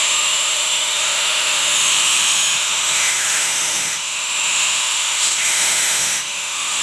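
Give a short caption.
Small electric angle grinder running against the steel roof of a truck cab, a steady motor whine with grinding hiss.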